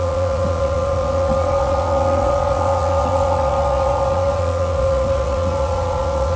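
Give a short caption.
A steady drone of several held tones over a low hum, unchanging throughout.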